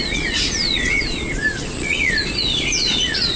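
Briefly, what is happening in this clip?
Several birds chirping and singing faintly, many short falling whistles overlapping, over a low steady background rumble of outdoor ambience.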